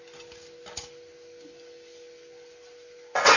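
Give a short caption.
Boiled macaroni being tipped from a bowl into white sauce in a frying pan: scattered light clinks and knocks of the bowl and spoon against the pan.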